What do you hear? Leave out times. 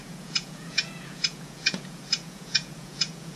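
Turn-signal flasher ticking.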